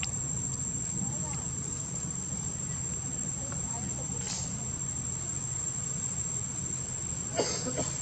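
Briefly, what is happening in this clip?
Insects singing in one steady, high-pitched tone over a low, steady rumble.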